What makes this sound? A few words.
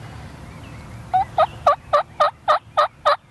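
turkey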